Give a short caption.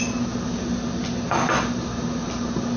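A spoon clinks lightly against a tall drinking glass.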